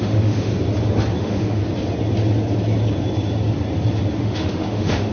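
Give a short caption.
Supermarket ambience: a steady low hum under a rumbling background, with a few faint clicks.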